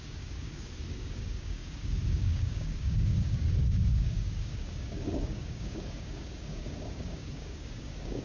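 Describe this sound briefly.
Steady rain falling through a thunderstorm, with low rolls of thunder.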